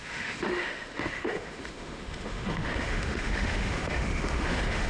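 Mountain bike riding down a dirt singletrack: a few sharp knocks and clatters as it goes over bumps in the first second and a half, then a steady rumble of tyres on dirt with rattling from the bike that grows louder about halfway through as it picks up speed.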